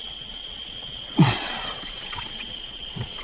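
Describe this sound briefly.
Insects shrilling steadily at a high, even pitch, with a few faint knocks and rustles.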